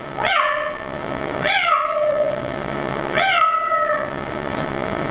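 African grey parrot mimicking a cat's meow three times, each call sliding down in pitch and then drawn out. Two short clicks come just before the first meow, over a steady background hiss.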